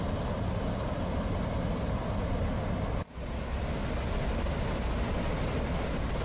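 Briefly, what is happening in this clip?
Steady rush of floodwater pouring over a submerged concrete causeway on a river in spate.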